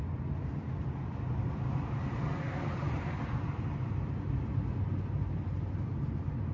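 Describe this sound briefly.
Steady low engine and road noise from inside a car driving through town traffic.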